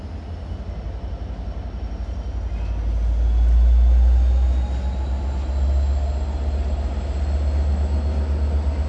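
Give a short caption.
CSX diesel locomotives working as a freight train approaches and passes close by, the engines running with a deep rumble that swells as the units draw near. Over it a thin high wheel squeal slowly rises and falls in pitch.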